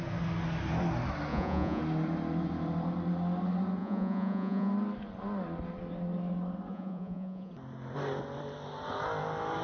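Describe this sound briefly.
Historic rally cars driven flat out on a closed stage, engines revving hard and climbing through the gears as they pass, in several short clips cut one after another.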